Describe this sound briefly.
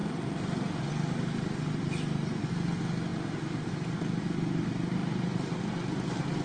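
Steady low background rumble.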